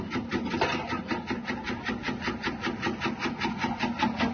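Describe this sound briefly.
Electric tuber chip-slicing machine with a 180-watt motor running and slicing.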